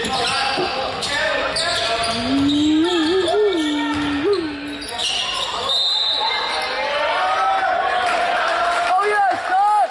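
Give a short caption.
Basketball being dribbled on a hardwood gym floor during live play, with repeated bounces and footfalls under steady echoing voices of players and spectators.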